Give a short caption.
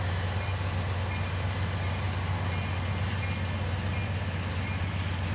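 Diesel freight locomotives passing.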